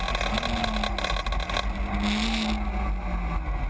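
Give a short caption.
Caterham 7 race car engine running hard at racing revs, heard onboard over a constant rush of wind and road noise. The engine note holds steady for most of the time.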